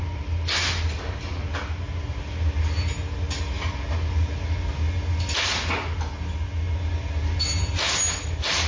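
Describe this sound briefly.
Steady low hum of a workshop dust extractor running.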